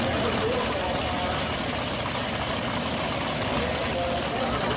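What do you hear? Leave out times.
Two drag cars' engines running loud at the starting line.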